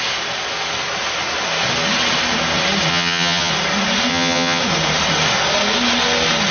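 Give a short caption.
Gas torch burning with a steady hiss as its flame heats a tinned patch on a steel fender for lead filling.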